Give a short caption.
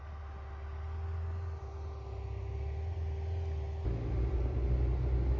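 Lada Niva 4x4's 1.7-litre four-cylinder engine driving through snow, first heard from a distance and growing louder.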